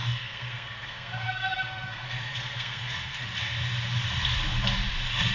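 Ice hockey rink sound during play: a steady low arena hum with skates scraping and sticks clicking as players come in on the net. A short pitched tone sounds about a second in.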